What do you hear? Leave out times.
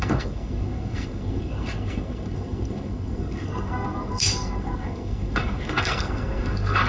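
Small clicks and rustles of a car radio wiring harness and its plastic connectors being handled.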